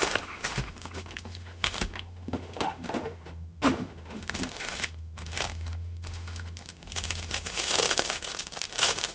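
Foil wrappers of Bowman baseball card packs crinkling and rustling in irregular bursts as gloved hands shuffle and pick up the packs, over a low steady hum.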